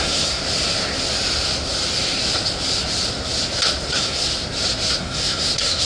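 Whiteboard eraser wiping across a whiteboard: a steady scratchy rubbing, with one sharp tap about three and a half seconds in.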